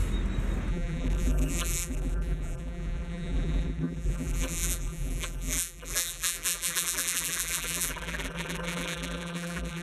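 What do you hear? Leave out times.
1917 Holt 120 crawler tractor's engine being started.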